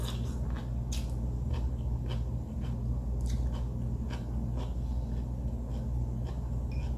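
A person chewing crunchy food: many short, irregular crisp crackles over a steady low hum.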